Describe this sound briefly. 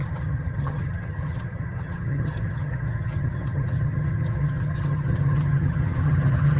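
A car passing on a road nearby.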